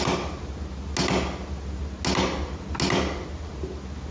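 Push-button on a Danfoss programmable room thermostat pressed four times, about once a second. Each press gives a sharp double click as the button goes down and comes back up.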